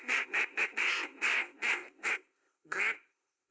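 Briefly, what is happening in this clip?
A mallard duck call, a Rick Hahne Deadly Double, blown in short quacks: greeting-call sequences mixed with single quacks. The notes come in several runs that speed up and slow down, with a few lone quacks in the pauses, to sound like a group of ducks calling.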